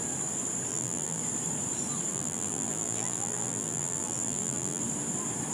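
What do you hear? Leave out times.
Steady high-pitched insect drone.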